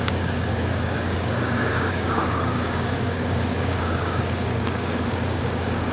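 An insect chirping steadily, a high-pitched pulse about three times a second, over a faint hum of Africanized honeybees working at the hive entrance, which is described as plenty of bee noise.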